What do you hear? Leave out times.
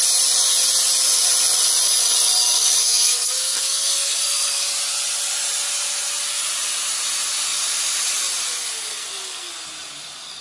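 Angle grinder with a cutting disc cutting through the tack welds on a steel exhaust pipe.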